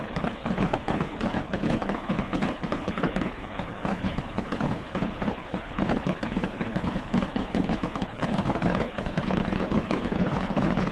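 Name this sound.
fireworks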